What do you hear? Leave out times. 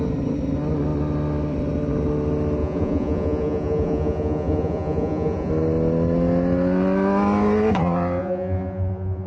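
BMW HP4's inline-four engine through a full aftermarket exhaust, running at a steady pitch.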